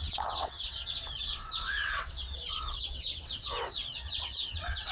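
Chickens clucking in short calls every second or so, among them a broody hen sitting on her nest, disturbed and a bit angry. Under the clucks runs a dense chorus of rapid high chirps.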